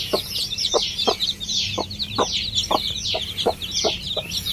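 Country hen clucking steadily in short low clucks, about two to three a second, while her day-old chicks peep constantly in high, falling chirps around her.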